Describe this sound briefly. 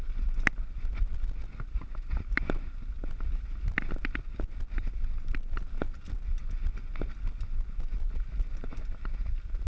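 Mountain bike riding fast down a rough dirt and gravel trail, heard from a chest-mounted camera: a steady low wind rumble on the microphone under tyre noise, with frequent sharp clicks and rattles from the bike over the bumps.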